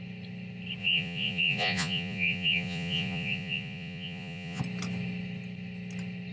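A quick run of short, high chirps from a bird for about three seconds, with a sharp knock about one and a half seconds in and a smaller one about four and a half seconds in as a rooster flaps at a mirror and strikes its own reflection. A steady low hum runs underneath.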